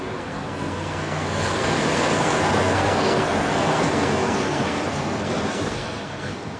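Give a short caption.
Kawasaki Zephyr 1100's air-cooled DOHC inline-four idling steadily through a Mid-Knight four-into-one exhaust.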